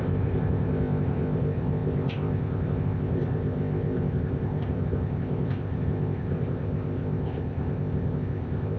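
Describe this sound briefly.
Steady low machine hum of a fan or appliance running in the room, holding one even pitch throughout.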